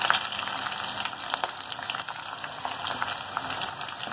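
Chopped garlic sizzling as it fries in hot oil with green chillies and curry leaves in a clay pot: a steady hiss with scattered light crackles.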